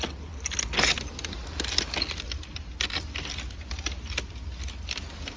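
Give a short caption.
Irregular clicks and short scraping, rustling sounds of close handling as a peeled cucumber is set down on a steel railway rail above gravel ballast, over a low steady rumble.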